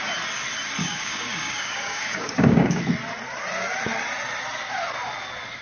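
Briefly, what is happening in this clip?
Electric drive motors and gearboxes of a competition robot whining, the pitch rising and falling over and over as it speeds up and slows down.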